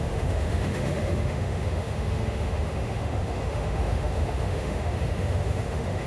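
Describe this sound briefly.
Freight train of autorack cars rolling past, a steady rumble of steel wheels on rail.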